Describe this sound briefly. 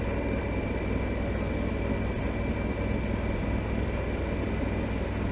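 Yamaha XT1200Z Super Ténéré motorcycle engine running at a steady cruise, with wind and road noise.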